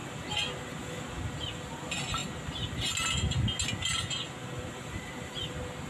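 A metal disc and a short stainless steel pipe section clinking and tapping together as the disc is fitted inside the pipe. There are a few sharp clinks, the loudest clustered between about two and a half and four seconds in.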